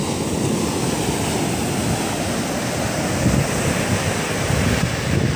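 Surf on a rough sea: waves breaking and foaming up the beach, the wash swelling at the start and staying loud, with wind buffeting the microphone.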